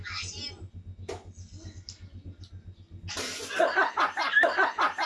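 Several people holding water in their mouths burst out laughing about three and a half seconds in, spraying the water out with a sudden hiss, then laughing and shrieking loudly. Before that, only faint voices and a low hum.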